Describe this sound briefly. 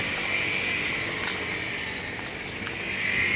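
Outdoor ambience with high animal calls.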